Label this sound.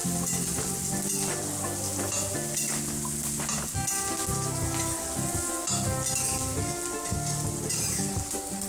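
frying onions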